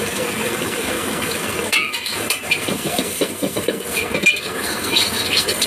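Metal ladle scraping and clanking against a wok as vegetables are stir-fried, starting about one and a half seconds in, with one sharp clank about halfway through. Under it runs the steady roar of the stall's gas wok burner.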